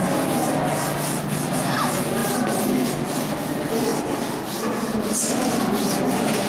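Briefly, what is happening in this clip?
Blackboard being wiped clean by hand: faint rubbing strokes against the board.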